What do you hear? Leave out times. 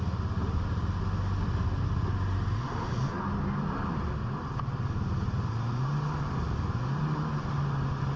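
Jet ski engine running hard at speed, its pitch dipping and rising as the throttle changes, over the constant rush of water spraying off the hull.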